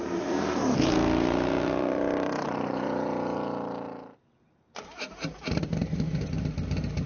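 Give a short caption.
Harley-Davidson Milwaukee-Eight 128-cubic-inch V-twin with a Feuling 521 cam, through a D&D Big Bore exhaust, accelerating through several gears, its pitch climbing and dropping back at each shift.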